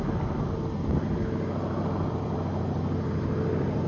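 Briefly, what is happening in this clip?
Fokker D.VIII replica's engine droning steadily in flight.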